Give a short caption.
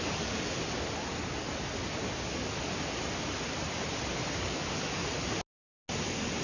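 Waterfall.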